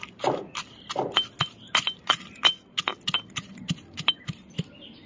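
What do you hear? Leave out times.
Iron pestle pounding roasted dried red chillies and spice seeds in a cast-iron mortar: heavy strikes at a steady pace.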